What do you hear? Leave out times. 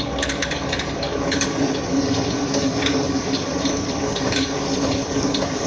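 Sieg SC4 bench lathe running during thread cutting on a steel part: a steady motor and gear-train hum with light, irregular ticking.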